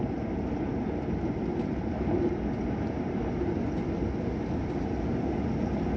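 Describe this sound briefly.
Thunderstorm: a steady, low rumbling wash of rain and storm noise with a few faint ticks.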